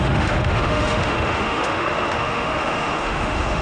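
Steady outdoor background noise: an even rushing haze with a rumbling low end and a few faint ticks.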